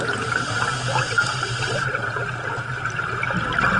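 Underwater bubbling and gurgling from rising air bubbles, a steady watery hiss.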